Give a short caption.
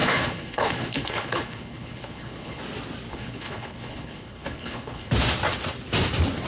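Cardboard box and packaging being handled while it is unpacked: irregular rustling, scraping and knocks of cardboard.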